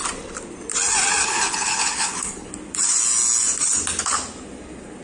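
Handling noise from plastic Lego bricks: a few sharp clicks and two stretches of scratchy rubbing as hands press and shift the bricks on the model plane's body.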